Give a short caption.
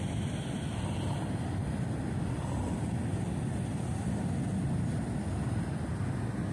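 Steady rushing noise of the fast-flowing river below the dam, an even roar with no breaks.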